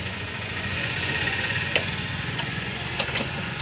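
An engine idling steadily, with a few sharp clicks of hand tools on the motorcycle: one about one and a half seconds in and a quick run near the end.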